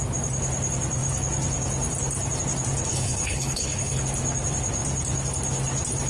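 Kachoris frying in hot oil in a pan: a faint sizzle with scattered small pops, over a steady low hum and a continuous high-pitched trill.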